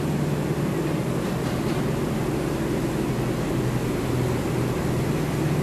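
Rice mill machinery running: a steady drone with a constant low hum that does not change.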